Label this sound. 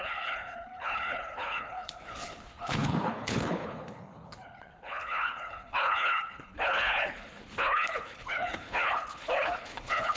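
hunting dog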